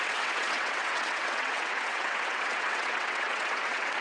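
Audience applauding: a dense, steady sound of many hands clapping that sets in all at once, right after a speech ends.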